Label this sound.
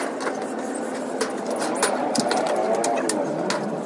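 pigeon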